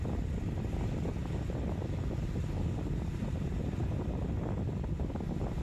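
Wind rushing over the microphone of a moving motorcycle, with the motorcycle's engine running underneath, at an even, unbroken level.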